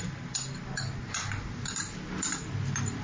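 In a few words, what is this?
glass bowl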